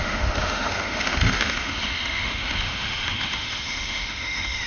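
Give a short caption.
Twin electric ducted fans of an E-flite A-10 RC jet whining steadily at high throttle on the runway.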